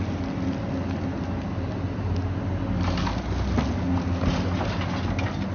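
Large Caterpillar hydraulic excavator's diesel engine running steadily under load as it digs, with crackling and crunching of earth and rock against the bucket from about three seconds in. The sound cuts off suddenly near the end.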